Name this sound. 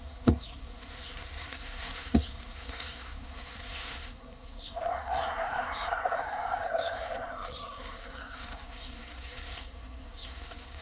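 animal call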